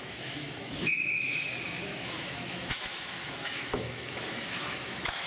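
A referee's whistle in an ice hockey rink blows one short, steady blast about a second in. After it come several sharp cracks of sticks and puck, over the steady hum of the arena and voices.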